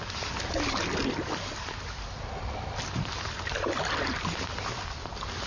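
Wooden canoe paddle stroking through calm creek water: three swishing, splashing strokes a couple of seconds apart.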